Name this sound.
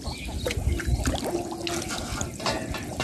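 water splashing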